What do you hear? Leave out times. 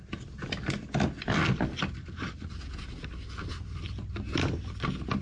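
A coiled steel drain cable scraping and rattling in irregular bouts as it is worked by hand through the front of a Ryobi P4001 drain auger and into its drum, with knocks from the auger's plastic housing parts.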